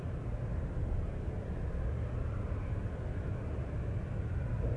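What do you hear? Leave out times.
Lockheed Martin F-35B's single F135 jet engine running as the fighter taxis and lines up.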